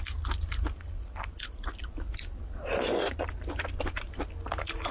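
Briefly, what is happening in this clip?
Close-up eating sounds: a person chewing and slurping noodles in soup.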